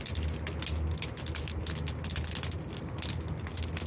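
Wood bonfire burning with many irregular crackles and pops, over a steady low rumble.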